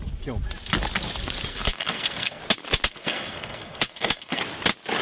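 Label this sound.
goose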